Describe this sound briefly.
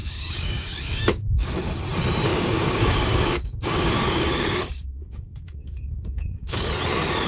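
Cordless drill driving a hole saw through a thick wooden block in several bursts, each spinning up with a rising whine and grinding into the wood.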